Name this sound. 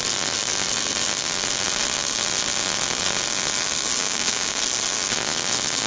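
welding arc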